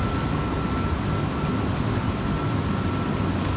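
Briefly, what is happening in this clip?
V set double-deck electric train standing at the platform.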